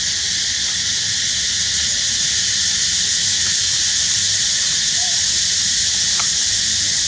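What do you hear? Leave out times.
Steady high-pitched insect chorus, a continuous even buzz, with a few faint ticks now and then.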